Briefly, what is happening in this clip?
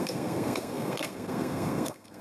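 Small hatchet chopping into a wooden stick held against a log.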